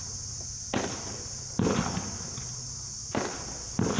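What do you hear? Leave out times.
Brothers Fireworks 'Captain Sam' daytime parachute cake firing.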